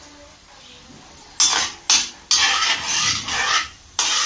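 Slotted metal spoon scraping and clattering against a metal kadai while stirring chana dal and cumin seeds frying in hot oil. Two sharp scrapes come about one and a half seconds in, then a longer run of stirring, and one more scrape near the end.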